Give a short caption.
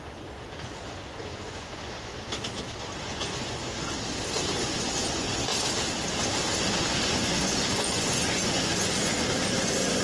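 Class 56 diesel locomotive's Ruston-Paxman V16 engine running as it approaches with a train of freight wagons.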